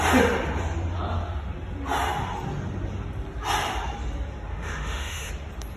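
A man taking three sharp, forceful breaths, about a second and a half apart, as he psychs himself up before a heavy bench press. A steady low hum runs underneath.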